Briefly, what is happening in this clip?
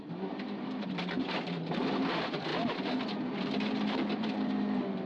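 Volvo 240 rally car at full speed on a gravel stage. First it comes past.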